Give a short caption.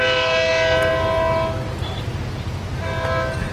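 Approaching freight locomotive's air horn sounding a chord of several notes in two long blasts.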